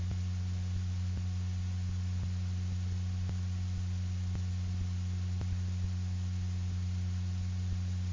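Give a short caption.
Steady low electrical hum.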